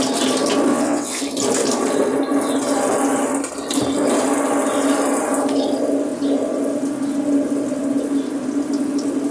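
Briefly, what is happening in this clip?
Kitchen tap turned on suddenly and running water into a sink, the splashing changing in strength as the stream is used, over a steady low hum.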